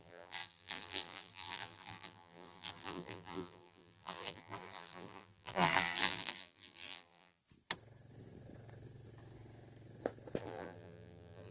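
Car keys jangling and rattling as they are handled and fitted into the ignition. About two thirds of the way in, a sharp click as the key is turned, and a steady low hum comes on, with a few light clicks over it.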